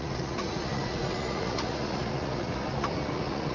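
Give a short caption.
Aircraft engine noise from a plane flying over the airfield.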